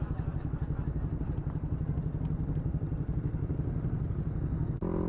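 Suzuki Raider Fi 150's single-cylinder engine, running on its stock ECU, pulling hard under acceleration with rapid, even exhaust pulses. Near the end there is a brief dip as it changes gear, and then it settles into a steady drone.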